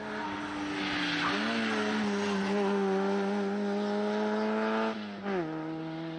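Peugeot 106 rally car's engine revving hard as it drives past, held high for a few seconds before the revs drop sharply about four and a half seconds in and settle at a lower note.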